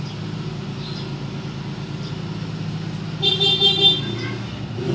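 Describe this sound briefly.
Road traffic.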